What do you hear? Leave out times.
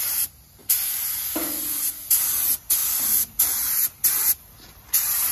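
Compressed-air paint spray gun hissing as it sprays primer, the trigger pulled and released again and again.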